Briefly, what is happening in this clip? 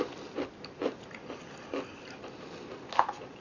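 A person chewing a mouthful of romaine salad with crunchy parmesan crisps.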